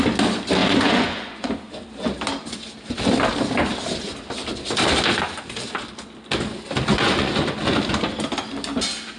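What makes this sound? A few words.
oscillating tool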